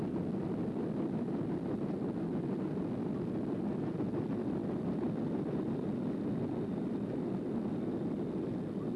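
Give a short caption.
Steady low rumble of a jet airliner's engines and airflow, heard inside the cabin as the plane rolls along the ground.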